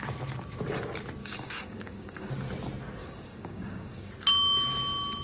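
Desk service bell struck once about four and a half seconds in: a clear metallic ding that fades over about a second. Before it, only faint rustling and small clicks.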